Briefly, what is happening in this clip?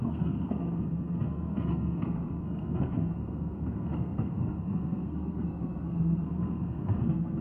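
Hitachi crawler excavator's diesel engine running steadily under load as it swings and empties a bucket of soil into a dump truck, with scattered knocks and clatter of soil and clods landing in the steel truck bed.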